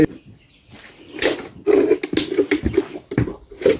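Scattered crackles and rustles of dry chopped cane and grass forage being handled for mixing, starting about one and a half seconds in, with a few brief low murmurs of voice among them.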